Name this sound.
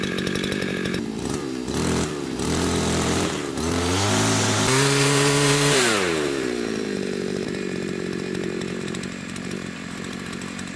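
brushcutter engine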